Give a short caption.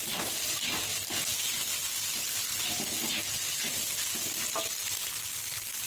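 Scrambled egg, chillies, shallots and garlic sizzling in oil in a metal wok while a silicone spatula stirs and scrapes, with many short scraping strokes over a steady hiss.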